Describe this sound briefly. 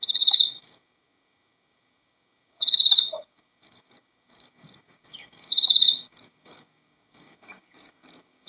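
Katydid calling loudly.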